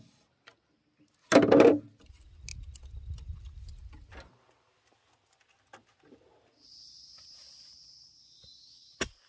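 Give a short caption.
A blade chopping into bamboo.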